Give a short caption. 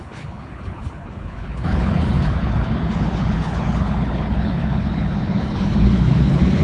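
A Rolls-Royce V12 car driving past on a wet street, its low engine note and tyre hiss growing louder as it comes close.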